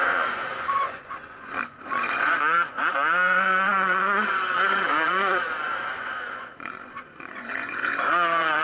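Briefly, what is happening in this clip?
Yamaha YZ125 two-stroke motocross bike engine revving hard under race throttle. Its pitch climbs and falls in repeated sweeps as the rider shifts and gets on and off the throttle.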